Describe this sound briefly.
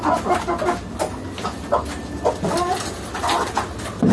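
Chickens clucking.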